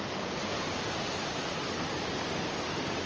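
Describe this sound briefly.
River water rushing over rock slabs and through rapids, a steady rush of white water.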